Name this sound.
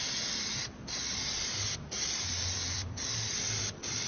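spray can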